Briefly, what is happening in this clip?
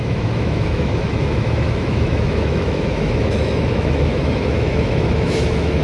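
Electric locomotive running close by with a steady, even hum of its machinery as it is brought up to the coaches for coupling.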